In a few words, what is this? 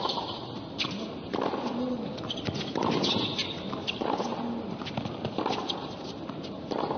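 tennis racket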